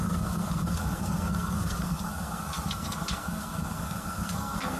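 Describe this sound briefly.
Low, uneven rumble of wind buffeting the microphone, with a few faint clicks.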